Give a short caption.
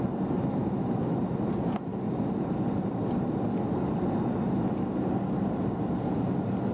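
Cabin noise aboard a McDonnell Douglas DC-9-30 climbing out after takeoff: its rear-mounted Pratt & Whitney JT8D turbofans running, with loud rushing airflow.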